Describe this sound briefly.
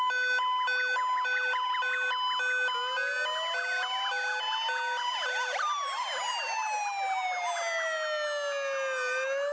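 Fire-service vehicle sirens. The first part is a heavy fire truck's engine with street noise.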